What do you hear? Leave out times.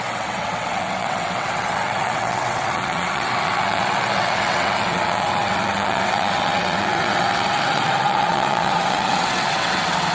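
Farm tractor's diesel engine pulling a loaded sand trolley up a slope.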